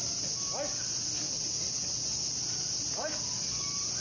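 A steady, high-pitched chorus of summer cicadas, with two short rising calls, one about a second in and one near the end.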